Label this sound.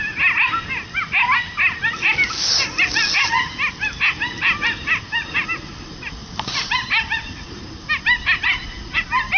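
coyote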